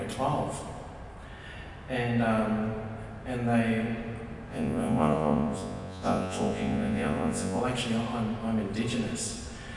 neoscenes: Talking Blak - Tony Birch - neoscenes: Talking Blak - Vernon Ah Kee